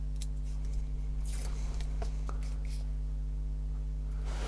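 Steady low hum under faint rustles and a few small clicks: hands handling a strip of sponge tape and a plastic RC car chassis.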